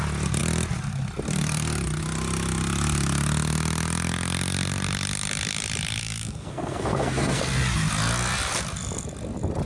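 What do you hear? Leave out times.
Honda CRF70 pit bike's small single-cylinder four-stroke engine revving up and dropping back again and again as it is ridden round a dirt track, with several rushes of noise as it passes close.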